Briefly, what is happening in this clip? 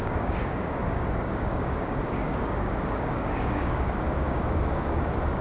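Steady city street traffic noise: a dense, even rumble of passing vehicles.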